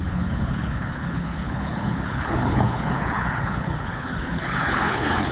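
Road traffic noise from a passing vehicle, its sound swelling about halfway through and again near the end.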